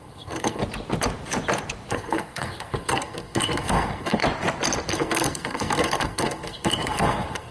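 Doorknob and lock of a wooden door being worked: a fast, irregular run of metallic clicks and rattles lasting about seven seconds, with two louder knocks, one about halfway and one near the end.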